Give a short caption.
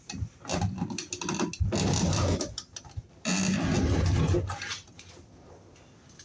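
Handling and stripping of nonmetallic-sheathed electrical cable with a small hand tool: irregular rustling, scraping and clicking in short bursts, with brief pauses between them.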